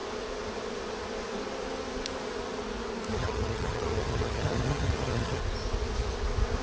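Honey bees from a fallen wild colony buzzing as a steady mass hum over the exposed comb, with low rumbling noise on the microphone growing in the second half.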